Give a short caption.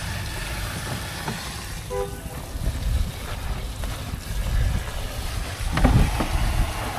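Wind buffeting a head-mounted action camera's microphone: a steady hiss.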